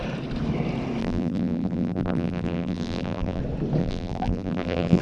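Open-water boat ambience: wind on the microphone and water against the hull of a small fishing boat, with a faint steady hum and a few faint clicks.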